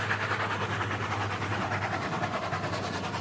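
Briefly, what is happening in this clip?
Union Pacific 844 steam locomotive and its passenger train rolling past: a steady rumble of wheels on rail. It grows a little louder as the engine draws near.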